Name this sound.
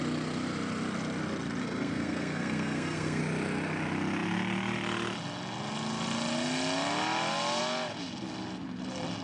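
truck engine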